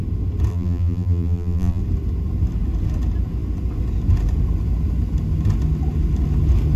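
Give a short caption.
Boeing 737-800 rolling on the ground after landing, heard inside the cabin: a loud, steady low rumble from its CFM56 engines and wheels.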